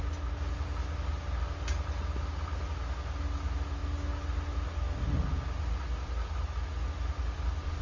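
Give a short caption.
A steady low background rumble.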